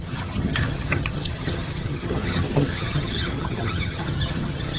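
A small boat's engine humming steadily under wind and water noise, with a few sharp clicks and knocks in the first second and a half.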